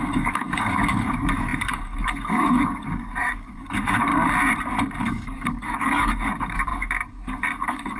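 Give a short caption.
Water rushing and splashing along the hull of a Laser sailing dinghy under way, with wind buffeting the microphone and occasional sharp knocks.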